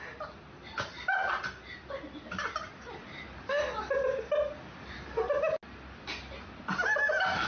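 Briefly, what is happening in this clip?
A person laughing and chuckling in several separate bouts.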